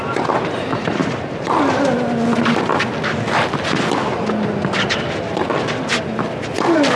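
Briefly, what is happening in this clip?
Tennis rally on a clay court.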